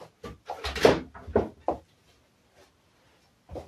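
Plastic casing of an iMac G3 knocking and rattling as it is handled and pressed into place, with a cluster of knocks in the first two seconds, the loudest about a second in, and one more knock near the end.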